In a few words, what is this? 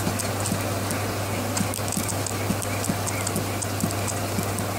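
laptop keyboard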